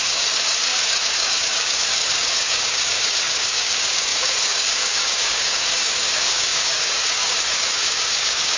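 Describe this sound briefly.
BABY MK8 cigarette making machine running at production speed: a loud, steady mechanical hiss with a thin high whine.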